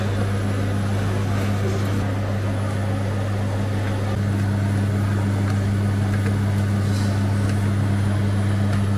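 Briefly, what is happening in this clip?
Steady low machine hum in a bakery workroom.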